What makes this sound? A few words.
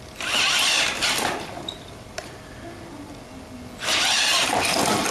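electric motor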